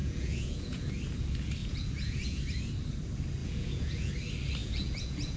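Small birds chirping repeatedly in short rising chirps over a steady low rumble, with a brief rustling scuff near the end.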